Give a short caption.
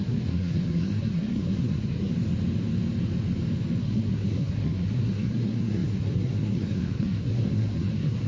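Stroked 454 big-block Chevrolet V8 in a C3 Corvette idling steadily on a chassis dyno, a low rough drone.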